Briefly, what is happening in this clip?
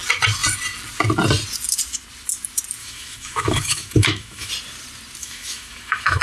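Cordless drill boring holes through laminated chipboard.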